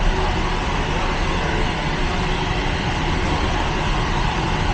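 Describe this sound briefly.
Airport moving walkway running, a steady low rumble without breaks.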